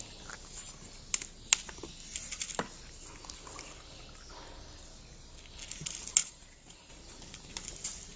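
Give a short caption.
A cat eating dry kibble from a ceramic plate: irregular crunches, with kibble clicking against the plate.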